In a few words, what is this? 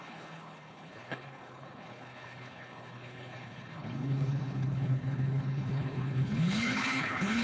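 snowmobile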